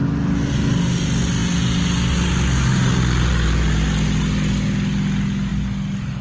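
Light aircraft's propeller engine running at high power, loudest about halfway through and easing off a little near the end.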